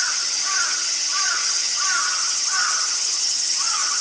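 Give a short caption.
A crow cawing.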